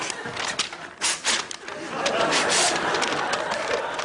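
A sheet of paper being crumpled and rustled in the hands, heard as a run of crackling crinkles with a denser stretch of crumpling about two seconds in.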